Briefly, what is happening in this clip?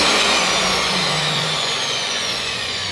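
Angle grinder with a thin metal-cutting disc winding down after the trigger is let go, its whine falling steadily in pitch and fading. A few knocks from a cut-out piece of the van's sheet-metal wall being handled.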